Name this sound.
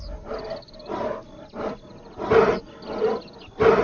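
bear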